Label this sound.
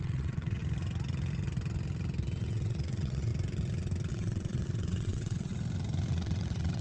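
engine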